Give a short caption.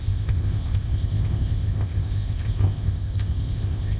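Steady rush of wind over a microphone mounted on the roof of a stock car, with the car's V8 engine rumbling low beneath it.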